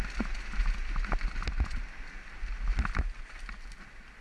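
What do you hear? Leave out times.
Wind buffeting a bike-mounted camera's microphone as a mountain bike rolls fast down a dirt trail.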